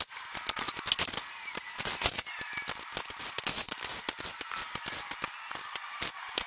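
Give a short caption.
Irregular crackling, snapping and crinkling of vinyl wrap film and its paper backing as the backing is peeled away and the film is worked down by hand onto a truck door, with many sharp clicks at uneven intervals.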